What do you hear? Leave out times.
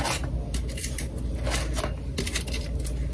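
Plastic photocard sleeves and binder pages crackling and clicking as they are handled and turned: an irregular run of short, sharp ticks and rustles.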